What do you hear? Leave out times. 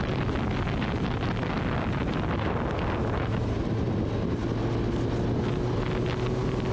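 Kawasaki Ninja ZX-10R's inline-four engine running at a steady cruise, its pitch rising and dipping only slightly, with wind rushing over the microphone.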